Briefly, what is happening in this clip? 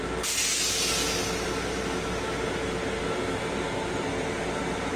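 Toilet on an M7 commuter railcar flushing: a rush of water.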